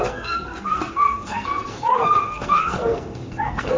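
Young Caucasian Shepherd dogs whining and yipping for attention in a rapid run of short, high calls, many of them falling in pitch.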